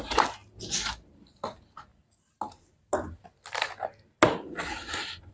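A cardboard laptop box being cut along its seam with a small cutter knife and then pulled open. There is a run of short scraping and tearing rasps from the blade and cardboard, then a couple of sharp knocks from the box's flaps late on.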